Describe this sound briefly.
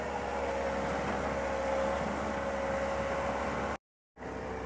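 Long-tail boat's engine running steadily under way, heard from on board.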